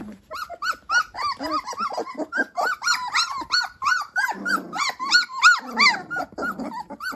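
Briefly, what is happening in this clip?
A litter of young standard poodle puppies vocalizing as they wrestle and mouth each other: a near-continuous stream of short, high-pitched yips and squeaks from several pups at once.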